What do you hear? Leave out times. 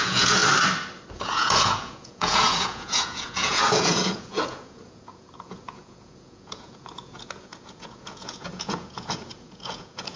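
Small screws being unscrewed from the underside of a scale model car's plastic display base.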